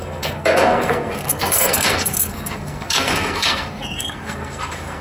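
A bunch of keys jangling as a lock on metal double doors is worked, with a few short metallic rattles as the doors come open.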